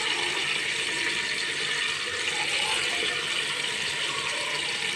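Yogurt-marinated chicken pieces sizzling steadily as they fry in hot oil in a pot.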